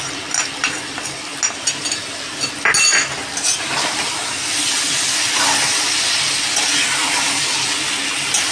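A metal spatula stirs potatoes, aubergine and tomatoes in a metal kadhai, with scattered clinks and taps and a loud clatter about two and a half seconds in. Steady sizzling of the frying vegetables and spices rises from about halfway on.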